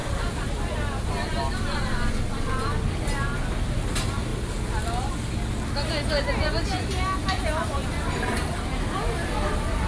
廟東夜市, Fengyuan Dist., Taichung City - food court
food court, Alleyways
Taichung City, Taiwan, 22 January 2017